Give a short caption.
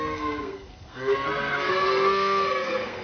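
Black-and-white dairy calves bawling: a string of drawn-out calls, one after another and partly overlapping.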